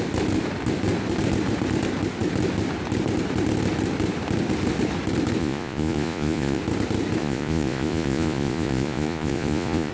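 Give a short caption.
Continuous barrage of aerial fireworks.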